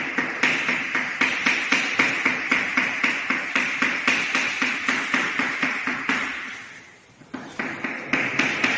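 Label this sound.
chalk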